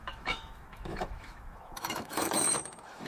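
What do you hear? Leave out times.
Steel bolts, washers and bracket parts clinking and knocking against each other in irregular, short strikes as washers are worked by hand between the steel linkage and shank channel of an ATV implement lift.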